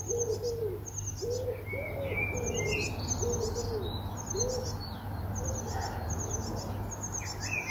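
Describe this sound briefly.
Garden birds singing.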